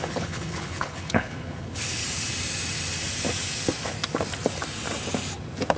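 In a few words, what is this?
aerosol spray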